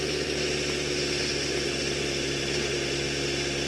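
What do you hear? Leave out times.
Custom motorcycle engine running steadily while cruising.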